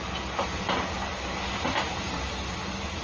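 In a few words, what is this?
stirring spatula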